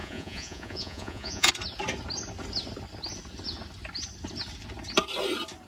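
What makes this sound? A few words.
bird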